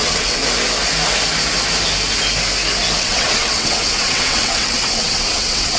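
Steady high-pitched insect chorus, a constant buzzing hiss with no breaks.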